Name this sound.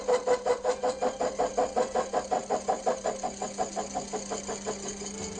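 slitting saw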